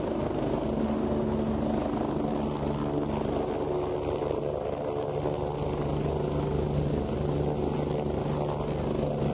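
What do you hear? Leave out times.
A BK 117 twin-turbine rescue helicopter running with its rotors turning as it sits on a grass field: a steady turbine whine over the regular beat of the main rotor.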